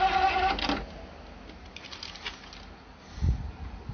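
Motorised disc tray of a Philips CD player closing, a whirring drive with clicks that stops about a second in. A single low thump follows near the end.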